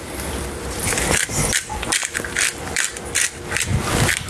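Hand-twisted pepper mill grinding black pepper, a rhythmic crunching ratchet at about two to three strokes a second.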